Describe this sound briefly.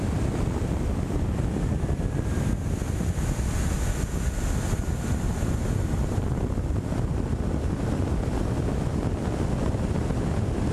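Radio-controlled airplane in flight heard from its onboard camera: a steady rush of wind over the microphone, with a faint motor whine drifting in pitch underneath.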